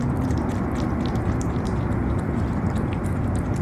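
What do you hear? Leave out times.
Opossum eating yogurt: continuous chewing with a dense, steady run of small clicks.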